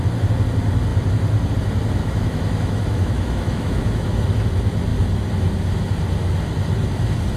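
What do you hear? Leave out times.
Steady low rumble of a vehicle's engine and tyres on the road, heard from inside the moving vehicle.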